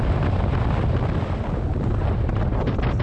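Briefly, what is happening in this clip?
Wind rushing and buffeting over the camera microphone of a moving motorcycle, with the bike's engine a steady low drone underneath.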